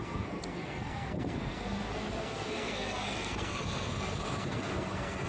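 Alexander Dennis Enviro 300 single-deck bus driving past close by, its diesel engine running steadily under a low rumble of engine and road noise.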